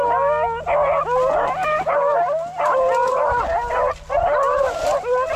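A pack of rabbit-hunting dogs baying together, many voices overlapping without a break: the pack has jumped a rabbit and is running its trail.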